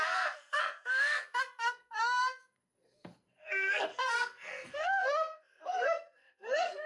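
A man laughing hard in two long fits of rising and falling bursts, with a break of about a second near the middle.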